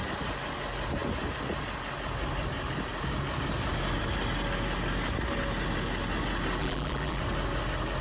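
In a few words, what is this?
truck engine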